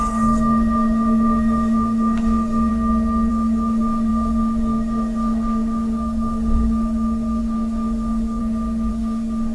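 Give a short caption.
Himalayan singing bowls ringing in long, steady, overlapping tones, with a low hum strongest underneath.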